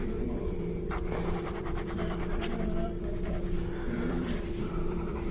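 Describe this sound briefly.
Graphite pencil shading on paper: quick, repeated scratching strokes over a steady low hum.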